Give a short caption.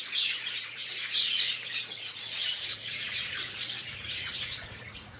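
Pet budgerigars chattering without a break: a busy, continuous stream of high warbling chirps and squawky calls.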